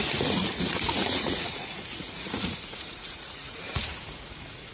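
Tent fabric rustling as hands work at the tent's roof, with several light clicks and taps, most of them in the first two seconds and one more about four seconds in.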